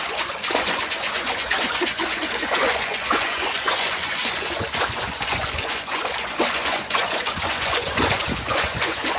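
Water splashing and sloshing in a shallow inflatable paddling pool as a person's legs open and close through it: a quick, irregular run of small splashes.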